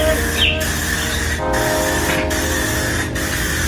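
Aerosol can of 2K clear coat, fired through a pistol-grip trigger handle, hissing as the clear is sprayed on in passes, with a short break a little under once a second.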